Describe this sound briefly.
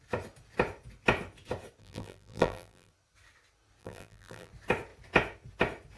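Chef's knife chopping fresh chillies on a bamboo cutting board.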